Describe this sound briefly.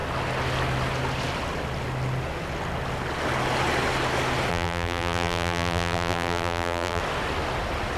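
Small ocean waves washing in over seaweed-covered shore rocks.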